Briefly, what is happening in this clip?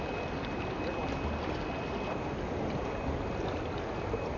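Steady rush of river water below a low dam, with splashing of people wading and sweeping dip nets through the shallows. A faint steady high tone runs throughout.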